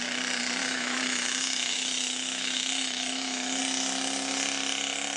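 Turbocharged Chevrolet Duramax diesel pickup engine held at full throttle under heavy load while pulling a weight-transfer sled, a steady drone with a high hissing whine over it.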